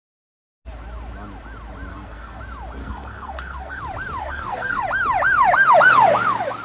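Brazilian police car siren sounding in quick falling sweeps, about three a second, heard from inside the car over the low engine rumble. It starts about half a second in, grows louder, then fades out near the end.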